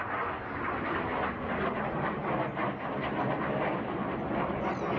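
BAE Hawk T1 jet trainer flying past, its single Adour turbofan making steady, loud jet noise.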